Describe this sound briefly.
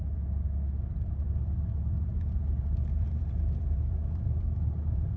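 Car driving on a paved road, heard from inside the cabin.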